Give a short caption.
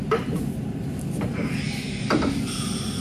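Hydraulic cylinder of a two-post car lift being worked apart by hand: scattered metallic clicks and knocks as the piston rod is pushed and pulled in its tube.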